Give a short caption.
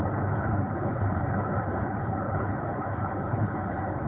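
Steady running and road noise of a vehicle driving along, a constant low drone with no rise or fall, heard through a dashcam microphone.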